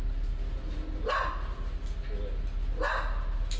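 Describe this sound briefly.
A kennelled dog barking repeatedly at uneven intervals.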